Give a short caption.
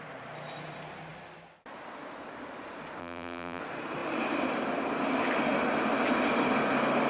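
A tram running along its track, with a steady high whine over the rolling noise.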